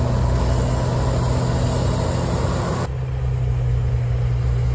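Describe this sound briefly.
CAT 938G wheel loader's diesel engine running steadily under load as its front-mounted two-stage snowblower cuts through deep snow, a constant low hum.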